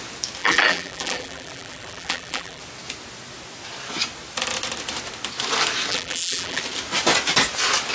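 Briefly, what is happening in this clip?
Irregular clicks, knocks and clinks of a bicycle and tools being handled in a workstand, with two sharp knocks much louder than the rest.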